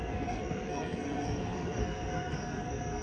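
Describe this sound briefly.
Yokohama Municipal Subway 3000A train running through a tunnel, its Mitsubishi GTO-VVVF inverter motor drive whining over the rumble of wheels on rail.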